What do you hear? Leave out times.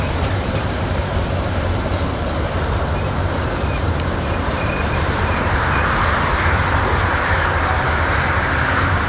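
Loaded iron-ore train of open ore wagons rolling by slowly on a curve: a steady low rumble of wheels on rail, with short, thin wheel squeals from time to time.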